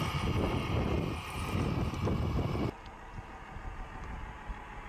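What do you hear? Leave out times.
Electric drivetrain of a 6x6 RC semi truck whining, its pitch wavering with the throttle, over wind on the microphone.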